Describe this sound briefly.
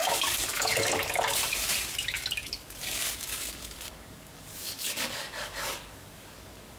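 Kitchen tap running hard into a stainless steel bowl in the sink while cabbage kimchi is rinsed by hand.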